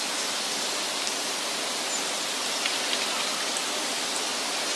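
Water flowing steadily down a shallow stream channel: an even rushing hiss.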